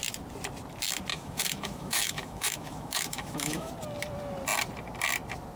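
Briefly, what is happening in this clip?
Hand ratchet wrench clicking in short, irregular strokes as the timing gear cover bolts on a Volvo D13 diesel are run down, snugged only until the flange touches the cover and not yet torqued.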